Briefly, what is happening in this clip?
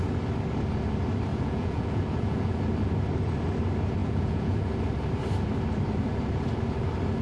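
Cummins ISL9 diesel engine and radiator fan of a NABI 40-SFW transit bus, heard from the back seat inside the bus, running at a steady speed as one constant drone with no rise or fall in pitch. A few faint light ticks or rattles sound over it.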